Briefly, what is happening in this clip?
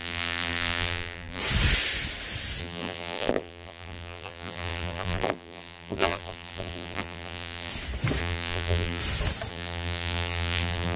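Compressed air hissing from a blow gun in long blasts, cutting off briefly a few times, with a few knocks in between.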